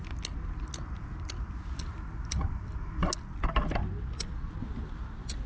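Scattered faint clicks and crinkles from a paper-wrapped pastry being handled and eaten, busiest in the middle, over a steady low rumble.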